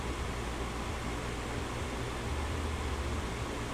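Steady faint hiss with a low hum underneath, and no distinct events: recording background noise.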